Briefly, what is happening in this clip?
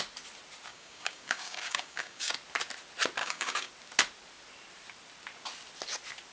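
A deck of tarot cards being shuffled by hand.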